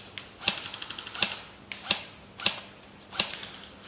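Airsoft rifle firing single shots: about six sharp cracks, evenly spaced about three-quarters of a second apart.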